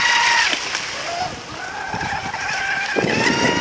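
Brushless RC speed boat under way: the high, steady whine of its Surpass Rocket 3670 2280kv motor and prop fades out under a second in, then climbs back in pitch and returns at full strength near the end as the throttle comes back on.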